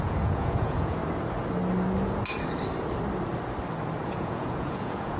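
Outdoor background of low wind rumble and hiss with faint, short high-pitched chirps every second or two, and a single sharp metallic clink about two seconds in.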